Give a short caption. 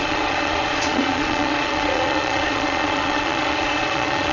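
Home-made hydraulic press running steadily under load with a machine whine, while the rubber band ball being crushed gives scattered sharp snaps.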